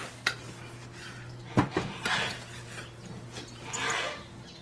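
Kitchen knife slicing through a raw pork neck on a plastic cutting board: soft sawing strokes, with two sharp clicks of the blade or board, the louder one a little under two seconds in.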